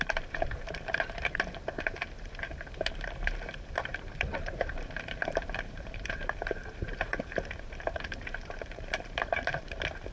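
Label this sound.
underwater crackling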